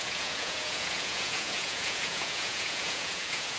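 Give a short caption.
Heavy rain mixed with hail falling on wooden tables, benches and planter boxes: a steady, dense hiss.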